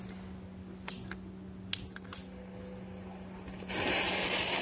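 A handheld lighter clicked several times, one click much louder than the rest, then from about four seconds in a steady hiss as its flame is held to a firecracker's fuse.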